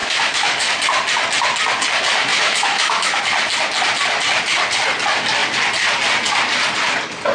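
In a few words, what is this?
cocktail shaker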